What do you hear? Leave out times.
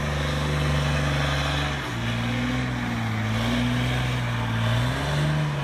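ROSS VIZA trial truck's diesel engine working hard at high revs as the truck climbs out of a muddy water pit.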